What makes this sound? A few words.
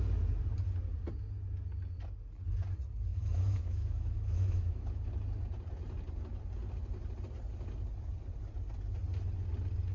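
truck engine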